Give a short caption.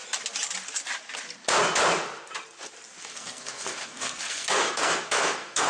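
Shotgun shots fired in quick groups while the shooter works through a practical-shooting stage.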